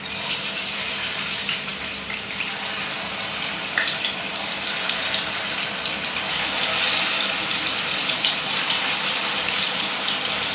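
Spice-coated tuna pieces frying in hot oil, a steady sizzle as they are laid into the pan one by one, with a few small clicks and spits; the sizzle grows a little louder past the middle.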